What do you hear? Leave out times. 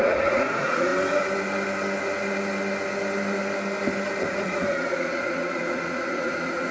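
Greenworks-built 40 V cordless lawn mower, with two electric blade motors, switched on with a click.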